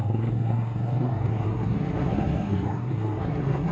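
Small road-vehicle engine running steadily, with a fast even pulse, heard from on board while moving. A few short rising-and-falling tones ride over it in the middle.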